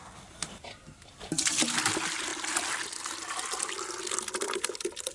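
Liquid sardai sloshing and splashing in a clay bowl as it is worked by hand, with a few knocks of a wooden pestle at first; the loud rushing splash starts about a second in.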